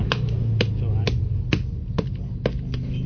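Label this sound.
coconut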